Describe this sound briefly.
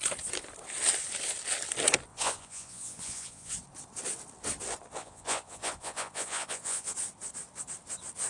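Hands scraping and pushing loose garden soil back around a newly planted shrub: a steady run of short rustles and scrapes.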